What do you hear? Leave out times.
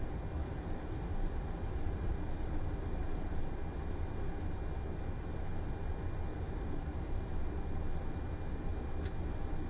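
Steady flight-deck noise of an Airbus A330-300 on final approach with gear and flaps extended: a constant rush of airflow over a deep rumble, with faint steady high tones.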